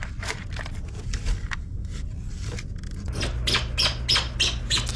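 Small plastic drywall anchors clicking in a plastic parts organizer, then a hand screwdriver driving a self-tapping screw-in drywall anchor into drywall, a run of small clicks and scrapes.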